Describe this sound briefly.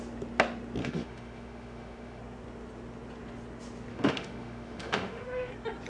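An interior door being handled.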